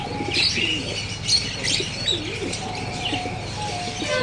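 White fantail pigeons cooing in low, wavering calls, with short high chirps scattered through.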